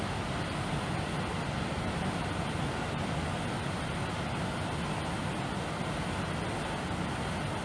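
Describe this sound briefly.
Deep bass brown noise: the rumble of beach surf heard from inside, steady and even with no separate wave swells or breaks standing out.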